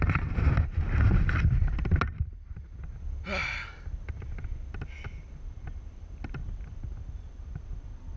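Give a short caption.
Rustling, scraping and knocks of a climber's body-mounted camera and limbs against beech bark and leaves.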